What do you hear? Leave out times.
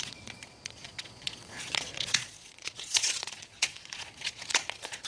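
Foil Pokémon trading-card booster pack wrapper crinkling and tearing as it is opened by hand.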